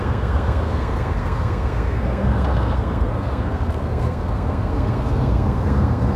Extract 3: Pankow Church bells, trams, tyres on cobbles. The 5 Pankow Soundwalks project took place during spring 2019 and April 27 2020 was the first anniversary. In celebration I walked the same route starting at Pankow S&U Bahnhof at the same time. The coronavirus lockdown has made significant changes to the soundscape. Almost no planes are flying (this route is directly under the flight path into Tegel Airport), the traffic is reduced, although not by so much, and the children's playgrounds are closed. All important sounds in this area. The walk was recorded and there are six extracts on the aporee soundmap.